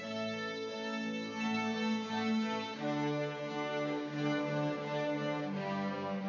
Wiesbaden, Leibniz Gymnasium
Tag der offenen Tür, 5.12.2009: Streicher AG